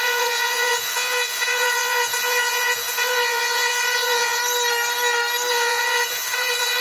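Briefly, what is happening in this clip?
Small high-speed power carving tool running with a steady high whine while cutting into wood.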